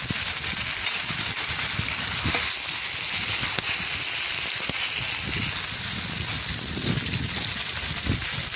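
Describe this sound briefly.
Beef chunks and onions sizzling steadily in hot oil in a kazan, stirred now and then with a metal skimmer.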